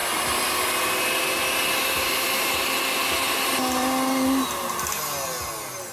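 KitchenAid stand mixer with a wire whisk whipping aquafaba meringue toward stiff peaks: a steady, loud motor whine. It picks up speed at the start and winds down over the last couple of seconds.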